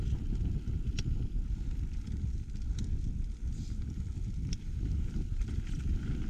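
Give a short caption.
Mountain bike riding fast down a gravel trail: heavy wind noise on the GoPro microphone over tyre rumble, with scattered sharp clicks and rattles from stones and the bike.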